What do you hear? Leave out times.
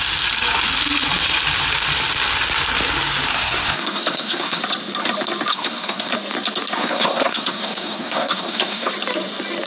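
Spinach and onion sizzling in oil in a nonstick frying pan as they are stir-fried, with sharp knocks of the utensil against the pan.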